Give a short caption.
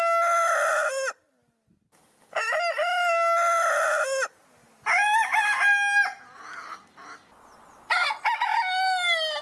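Roosters crowing.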